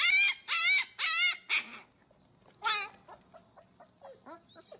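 Husky puppy yelping: four loud, wavering yelps in quick succession, another about three seconds in, then softer short whines.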